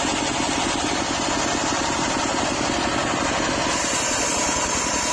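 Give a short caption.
Horizontal single-cylinder diesel engine running steadily with a fast, even beat, belt-driving a circular saw bench.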